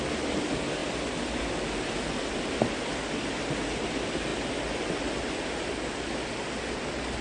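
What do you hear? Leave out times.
Steady rush of a fast-flowing stream tumbling over rocks.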